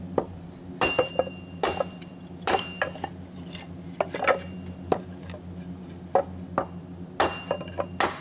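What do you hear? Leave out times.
Scrap board offcuts being handled and knocked together: irregular sharp wooden knocks and clatters, some with a short ringing note.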